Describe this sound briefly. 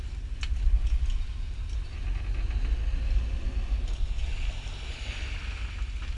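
Wind buffeting the microphone in a low rumble over the steady drone of a sport-fishing boat's engine.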